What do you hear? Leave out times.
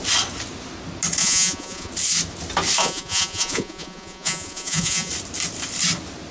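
Raw chicken breasts in a pot being salted and rubbed by hand.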